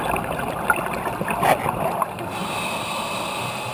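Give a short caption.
Scuba regulator breathing heard underwater through a GoPro housing.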